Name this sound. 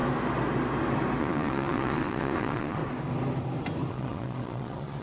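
car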